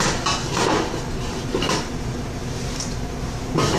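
Kitchen clatter: a few separate knocks and clinks of utensils or cookware being handled, the loudest about a second in and another near the end.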